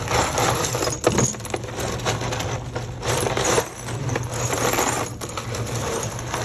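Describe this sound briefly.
Broken ceramic tile pieces clinking and rattling against each other as a gloved hand stirs and sifts through a tub of them: a dense, continuous clatter of small hard chips, with a few brief pauses.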